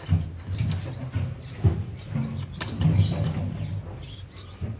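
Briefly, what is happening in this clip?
Yellow lovebirds chirping and twittering in short notes, over a steady low rumble and a few sharp clicks.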